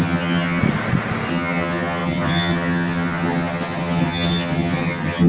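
Canada goose pecking and nibbling at bread crumbs on dry grass: soft irregular pecks, with a quick run of them near the end. Faint high chirps of small birds are in the background.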